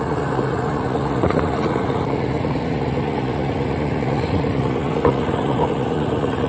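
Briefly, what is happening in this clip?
Engine running steadily at a constant pitch.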